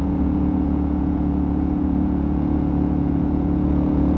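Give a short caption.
Royal Enfield Super Meteor 650's parallel-twin engine running as the motorcycle is ridden.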